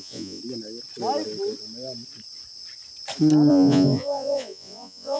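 A steady, high-pitched trill from a chorus of insects, with men's voices talking over it; one voice is much louder for about a second, three and a half seconds in.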